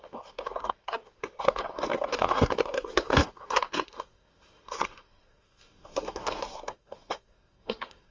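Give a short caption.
Action-figure packaging being handled: cardboard box and plastic insert rustling, scraping and crinkling, with many sharp clicks and snaps, in irregular bursts as the toy is worked loose.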